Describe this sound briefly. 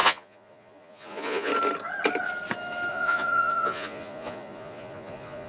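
Cordless drill driving wood screws through a thin board into a wooden block, running in three spells.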